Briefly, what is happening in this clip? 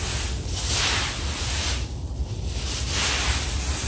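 A fan rake sweeping through dry fallen leaves in repeated rustling strokes.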